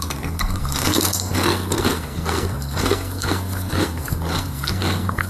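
Crisp potato chips being bitten and chewed by two people, a repeated run of short crunches.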